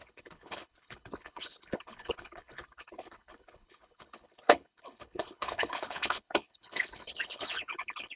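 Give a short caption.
Young puppies whining and squealing in repeated high-pitched bouts.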